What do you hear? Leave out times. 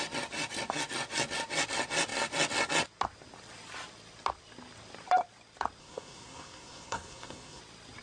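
Green bamboo being cut and shaped with hand tools: runs of quick, even scraping or sawing strokes, with sharp single knocks on the wood between them.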